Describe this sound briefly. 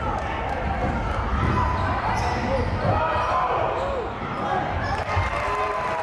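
A basketball being dribbled on a gym's hardwood court during live play, under the voices of players and spectators in the large hall.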